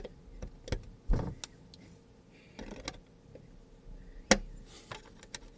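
Scattered light clicks and taps of steel tweezers and fingertips against the plastic sleepers and tie bar of a Peco code 75 model railway point as its tie-bar spring is picked out, with slightly louder knocks about one and four seconds in.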